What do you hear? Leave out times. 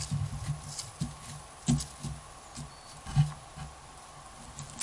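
White-tailed deer stepping through dry leaf litter.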